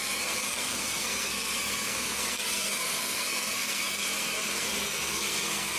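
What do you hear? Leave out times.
Xiaomi robot vacuum cleaner running steadily, its suction fan making an even whirring noise with a faint high whine, as it drives among chair legs.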